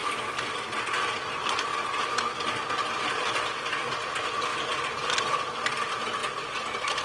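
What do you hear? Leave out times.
A bottle unscrambler running: small flat bottles rattle and clink against each other and the stainless steel bowl on its rotating turntable, over a steady whine.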